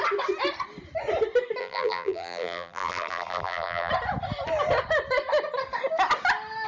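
A group of young children laughing together, many giggles overlapping; it gets louder about three seconds in.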